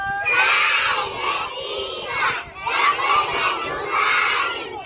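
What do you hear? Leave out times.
A large group of young children shouting together in three loud stretches, with short breaks between them.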